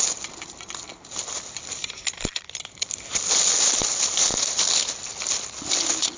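Dry leaf litter rustling and crackling as a hand moves cut mushroom pieces about on the forest floor, with three sharp clicks in the middle.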